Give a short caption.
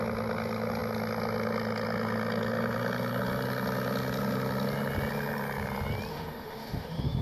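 Radio-controlled 1700 mm P-51 Mustang model's Benedini sound module playing a steady piston-engine rumble through its onboard speaker.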